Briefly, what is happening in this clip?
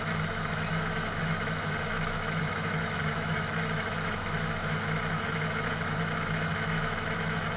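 ATR 72-600's Pratt & Whitney PW127 turboprop engines and propellers droning steadily in flight, heard inside the cockpit as a deep, even hum over a hiss of air.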